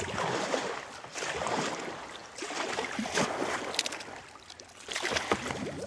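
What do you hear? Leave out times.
Kayak paddle strokes in river water.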